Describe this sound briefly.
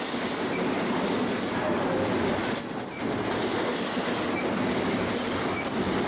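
Double-stack intermodal container train, its loaded well cars rolling past close by: a loud, steady noise of steel wheels on rail.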